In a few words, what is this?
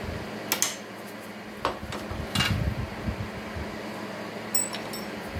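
metal tools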